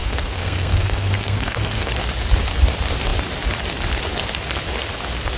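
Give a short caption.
Rain falling in a leafy forest: a faint, steady patter with scattered individual drops ticking sharply.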